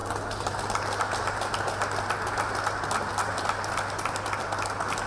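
Crowd of onlookers clapping and applauding, a dense patter of claps over a steady low hum; it cuts off suddenly near the end.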